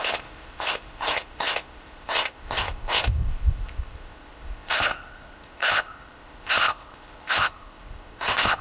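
Airsoft guns firing single shots: about twenty short cracks at uneven spacing, roughly two a second, some in quick pairs.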